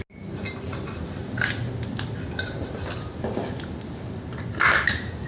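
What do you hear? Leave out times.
Irregular metallic clanks, knocks and clinks of hand tools and the metal parts of a clothes iron being worked at a bench vise and set down during dismantling. There are a dozen or so sharp hits, a few ringing briefly.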